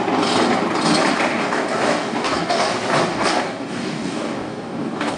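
Irregular clattering and sharp knocks over a steady background din.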